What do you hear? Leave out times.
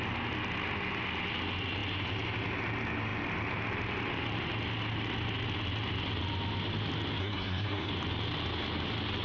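O&K hydraulic mining shovel running steadily as it digs and loads: a constant low machine drone with no breaks.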